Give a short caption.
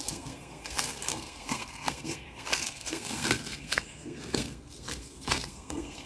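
Plastic cling film crinkling as it is peeled off a bowl of risen bread dough: a faint, irregular run of crackles and rustles.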